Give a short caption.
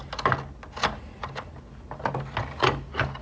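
Plastic bump-and-go toy car handled by hand: irregular clicks, taps and rattles of its plastic body and parts, coming in clusters with short pauses.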